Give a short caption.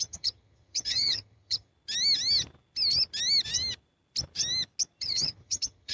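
Several olive-backed sunbirds calling together in a busy, noisy chorus.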